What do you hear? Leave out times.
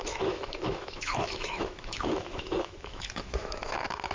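Crunching and chewing of frost-covered ice balls: a steady run of crisp crackles as the ice breaks between the teeth, with a few louder bites spread through.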